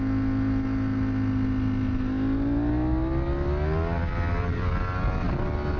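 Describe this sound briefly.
A Ducati Panigale V4 SP's 1103cc V4 engine under way at speed, with wind rush.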